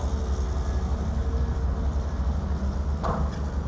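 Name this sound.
excavator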